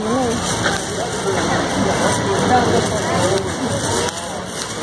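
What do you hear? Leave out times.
Indistinct chatter of people talking nearby, over a steady crackling noise.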